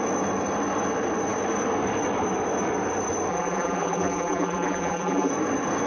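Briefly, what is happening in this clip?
Sud Aviation SE 3160 Alouette III helicopter hovering and flying low: the steady high whine of its Turbomeca Artouste turboshaft over dense, even rotor and engine noise.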